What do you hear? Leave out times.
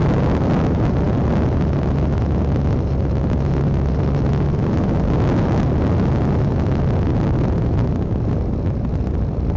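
Honda NX650 Dominator's single-cylinder thumper engine running under way, with wind rushing over the microphone.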